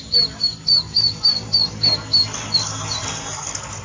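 Ducklings peeping: a run of about ten high, evenly spaced peeps, roughly three a second, that stops about three seconds in.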